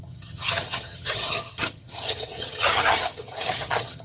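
Wired Christmas ribbon rustling and crinkling in irregular bursts as hands fold loops and press them into a bow, loudest about three seconds in.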